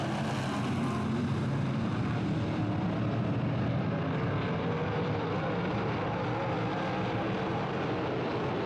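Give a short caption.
A field of IMCA Modified dirt-track race cars with V8 engines running at racing speed around the oval.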